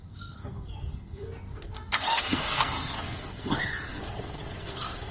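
Carburetted engine of a 1999 Mitsubishi Colt cranking and firing about one and a half seconds in, loudest as it catches, then settling into a steady run. It is the first start after the engine had long refused to start.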